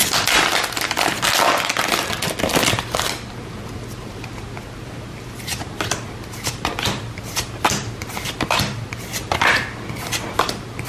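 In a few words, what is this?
card pack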